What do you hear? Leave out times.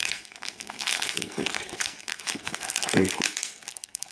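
A tape-sealed kraft-paper envelope being torn open by hand and a small plastic coin bag crinkling as it is drawn out: a dense run of crackles, rustles and tearing.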